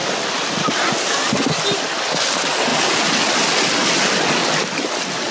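Turbulent white water rushing and churning through an artificial water-park river channel, with a few short splashes about a half to one and a half seconds in.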